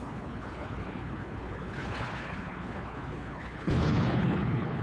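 Ice rink boards struck once with a loud bang about four seconds in, its echo dying away over about a second, over steady rink noise.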